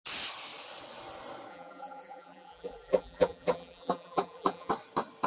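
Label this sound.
mallet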